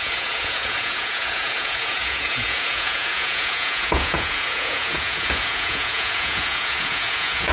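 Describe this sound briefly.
Slices of meat sizzling as they fry in a nonstick frying pan.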